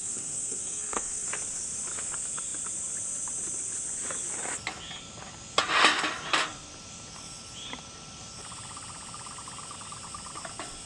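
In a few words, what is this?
lantern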